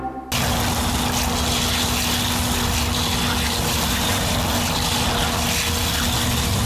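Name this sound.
garden hose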